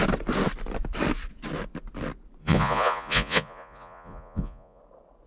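Rustling and scraping, then a single rifle shot nearly two and a half seconds in, its echo trailing off over the next couple of seconds.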